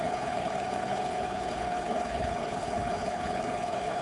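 Lapidary flat lap machine running with a steady whine, its speed turned down a little, while a piece of quahog shell is held against the spinning 800-grit polishing pad.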